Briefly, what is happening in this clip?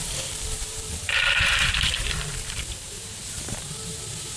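Dried split chickpeas (chana dal) scooped up by hand and dropped onto a plate.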